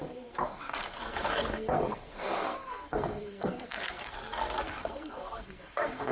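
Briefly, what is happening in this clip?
Pizza wheel cutter rolling through a freshly baked pizza's crunchy crust on a wooden board: several short cutting strokes with sharp clicks.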